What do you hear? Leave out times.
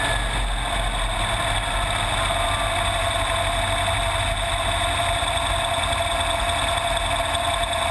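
Dragster's 565-cubic-inch V8 running steadily at low speed as the car rolls along after its pass.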